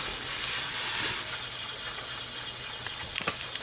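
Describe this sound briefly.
Homemade pentabellow compressed-air engine running with its propeller spinning: a steady hiss of air, with a few faint clicks.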